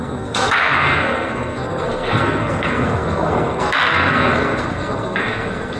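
Pool balls being struck and knocking together on the table: a sharp crack about half a second in and another about three and a half seconds in, each followed by a fading rattle as the balls roll.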